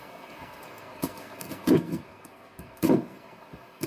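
Kitchen knife cutting through a halved onion onto a wooden cutting board: a faint knock, then two sharp knocks about a second apart.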